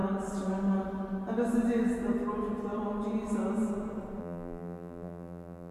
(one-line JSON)
{"title": "St.Augustines Church, Washington St, Centre, Cork, Ireland - Thursday Afternoon Rosary", "date": "2019-02-06 15:28:00", "description": "Rosary recital in St. Augustine's Church, Cork. Tascam DR-05.", "latitude": "51.90", "longitude": "-8.48", "altitude": "5", "timezone": "Europe/Dublin"}